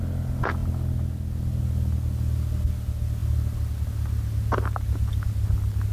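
Ducati 998S's 90-degree V-twin through an aftermarket Sil exhaust, running at low revs as a steady deep rumble. A sharp click comes about a second in and another later on.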